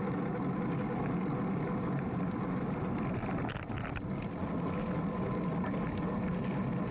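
Steady wind rush and road rumble picked up by a handlebar-mounted camera on a road bike moving at about 23 mph, with a short cluster of clicks about three and a half seconds in.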